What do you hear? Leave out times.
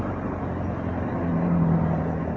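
Motorcycle engines running at low speed on a cobbled lane.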